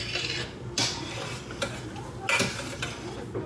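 A stirring spoon knocking against the side of a metal saucepan of simmering rice: sharp ticks at uneven spacing, about once a second.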